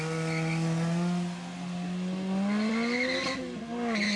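A car engine run hard under load on an autocross course. Its note holds steady, climbs in pitch from about two seconds in, then falls near the end, with two short tire squeals as the car corners through the cones.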